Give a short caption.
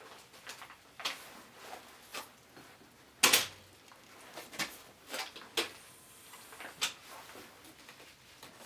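Irregular clicks, knocks and clinks of a bicycle and tools being handled in a workstand, with two sharp knocks much louder than the rest.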